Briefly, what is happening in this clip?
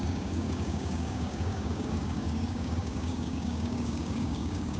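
An engine idling steadily, holding an even pitch with no revving.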